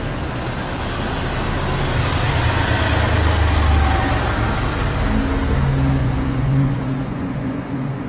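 A passing vehicle: a low rumble and rushing noise that builds to a peak about four seconds in and then fades. A low steady hum comes in after about five seconds.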